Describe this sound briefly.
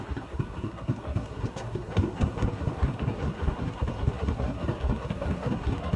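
Single-cylinder diesel engine of a công nông farm truck chugging with a fast, even thudding as it hauls a load of soil.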